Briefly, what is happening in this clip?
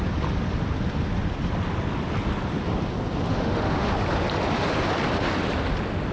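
Sea waves washing against the boulders of a rock jetty, with strong gusting wind rumbling on the microphone.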